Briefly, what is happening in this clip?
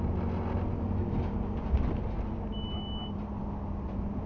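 Scania OmniCity bus's diesel engine and drivetrain heard from a passenger seat as the bus drives, the engine note rising and falling several times with speed and gear changes.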